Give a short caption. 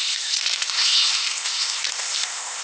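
Plastic lower rear bumper trim being worked loose by hand, giving scattered sharp clicks and taps.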